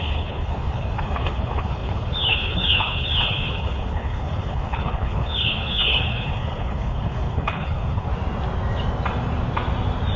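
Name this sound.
songbird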